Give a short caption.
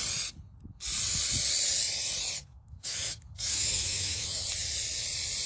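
Aerosol can of rubber coating spraying.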